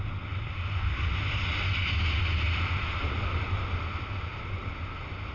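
Wind rushing over the camera microphone during a fast speed-wing descent, with a low buffeting rumble underneath. It swells to its loudest about two seconds in, then eases off gradually as the flyer comes down just above the ground.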